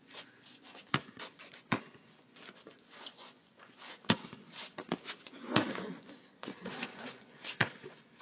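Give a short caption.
Basketball bouncing on an outdoor asphalt court.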